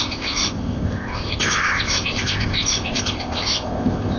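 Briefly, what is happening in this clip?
Pet parrots squawking in short, repeated calls, with scattered rustles and clicks among them.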